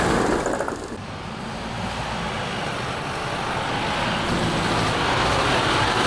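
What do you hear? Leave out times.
Mercedes-Benz Unimog UHE 5023 with its OM 934 5.1-litre four-cylinder diesel running while it drives over gravel and rough ground, engine sound mixed with tyre and gravel noise. The sound swells and fades as the truck passes, and changes abruptly several times across separate shots.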